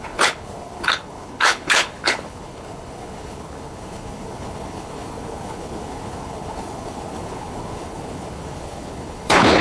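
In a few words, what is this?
rifle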